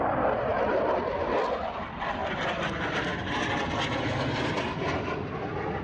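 Fighter jet flying past overhead, its engine noise a loud, steady roar. The roar is strongest in the first couple of seconds, turns rougher and crackling through the middle, and eases off near the end.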